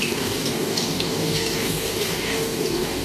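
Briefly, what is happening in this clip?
Malpua batter deep-frying in hot oil in a wok.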